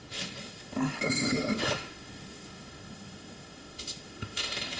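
Metal clinking and rattling as a soldering iron is set down in its metal stand, loudest about a second in, with a few lighter clinks near the end as other tools are handled.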